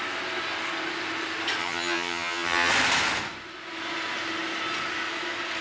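Steady mechanical hum with a low drone, broken about two and a half seconds in by a loud rush of hiss lasting about a second.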